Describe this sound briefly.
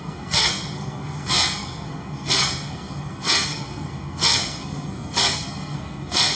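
Kapalbhati breathing.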